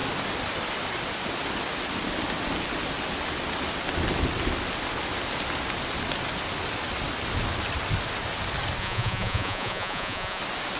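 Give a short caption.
Steady heavy rain hissing, with thunder rumbling low several times.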